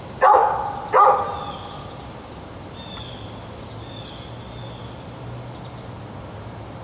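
A dog barks twice in quick succession about half a second in, then falls silent.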